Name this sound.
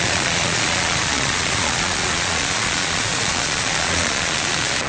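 ambient noise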